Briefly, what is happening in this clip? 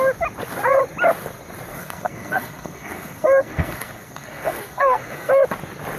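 Beagles baying while running a trail in the cover: about a dozen short pitched bays at irregular spacing.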